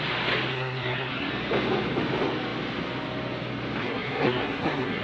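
Steady engine drone with water rushing past, and a few louder whooshing splashes as an excavator bucket sweeps through the water, about half a second, two seconds and four and a half seconds in.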